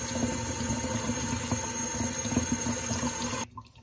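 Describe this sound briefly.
Kitchen tap running into a stainless steel sink.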